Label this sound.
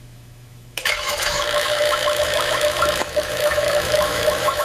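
vacuum pump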